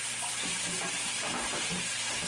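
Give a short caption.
Steady background hiss, with faint, indistinct voices now and then.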